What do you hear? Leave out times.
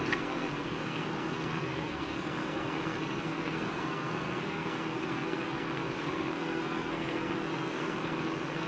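Bobcat 418 mini excavator's small diesel engine running steadily while the arm digs and swings, with no change in engine speed.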